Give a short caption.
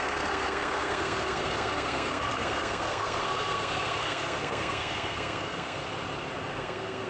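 Ram 5500 truck's engine idling steadily, growing gradually quieter.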